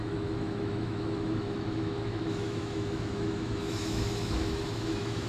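DC electric commuter train heard from inside the carriage, standing with a steady electrical hum. A hiss comes in about two and a half seconds in and grows louder about four seconds in.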